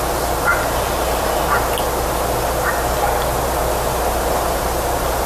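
Steady background noise with a low electrical hum and an even hiss. A few faint, short sounds stand out between about a half and two and a half seconds in.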